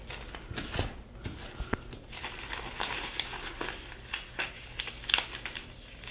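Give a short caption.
Newspaper being folded and creased by hand: faint, irregular crinkling and rustling of paper with scattered sharp little crackles.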